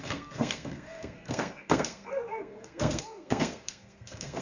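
Small terrier-type dog barking while pawing at a toy-puppy box, its paws knocking against the cardboard and clear plastic window in many quick sharp hits.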